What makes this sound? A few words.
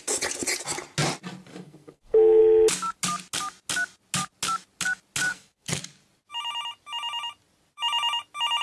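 telephone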